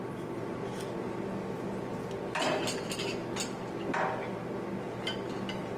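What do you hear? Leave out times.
Hand-carving of a white cedar decoy body with knife and chisel.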